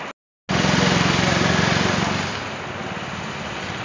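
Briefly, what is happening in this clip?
Heavy rain falling steadily, with wind.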